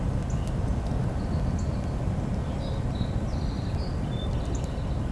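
Wild birds giving short high chirps and calls in the early-morning woods, mostly in the second half, over a steady low background rumble. A few faint crackles from a campfire come near the start.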